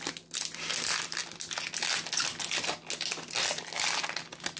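Plastic-foil Magic: The Gathering booster pack wrappers crinkling in a dense, irregular crackle as packs are handled and opened.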